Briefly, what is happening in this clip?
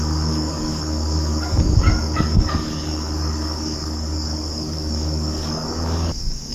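Steady high-pitched insect chorus in a Florida swamp, constant throughout.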